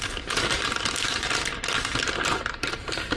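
Crinkly packaging being handled and opened by hand to get at a small skein of yarn: a run of irregular sharp crackles and clicks.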